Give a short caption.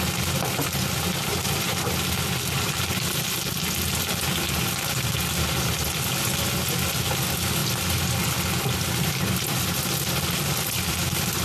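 Eggplant omelette patties (tortang talong) sizzling as they shallow-fry in bubbling oil: a steady hiss with scattered crackles and pops.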